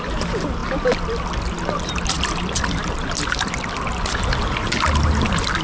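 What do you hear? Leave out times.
Shallow river water running and trickling around stepping stones, with a few light clicks scattered through it.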